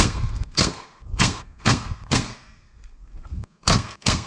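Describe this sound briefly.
Hammer blows.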